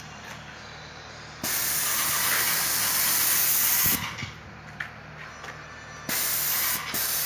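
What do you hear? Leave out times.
Vonder airless paint sprayer firing through a 517 tip at about 1,800 psi: a loud hiss of spray that comes in bursts as the gun is triggered and released.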